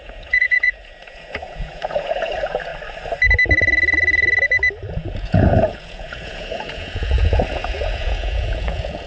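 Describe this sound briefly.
Nokta Makro Pulse Dive underwater metal detector beeping in short, steady tones several times, signalling a metal target in the sand. Under it come the muffled wash of water and knocks and scrapes of hands digging in the seabed.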